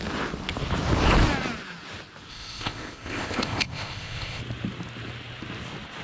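Handling noise from a baitcasting reel and rod held close to the microphone: a rustling swell early on, then a sharp click about three and a half seconds in, followed by a low steady hum for a couple of seconds while the reel handle is turned.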